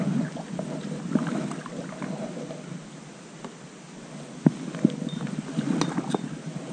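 Kayak paddling: the double-bladed paddle dips and splashes through the water in uneven strokes. A few sharp clicks or knocks come in the second half, likely the paddle shaft touching the plastic sit-on-top kayak.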